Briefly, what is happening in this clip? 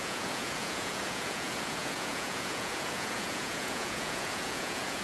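Water spilling over a low concrete weir in a shallow stream: a steady, even rush of falling water.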